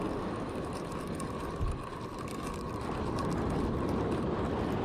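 Spinning reel being cranked steadily to wind in line on a hooked fish, its gears giving a steady whir with faint clicks, over a noise of surf and wind on the microphone.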